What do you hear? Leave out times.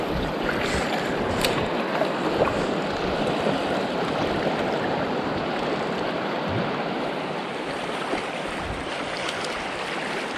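Small waves lapping and sloshing in shallow water around a wading angler, a steady wash of sea noise, with a few brief gusts of wind buffeting the microphone.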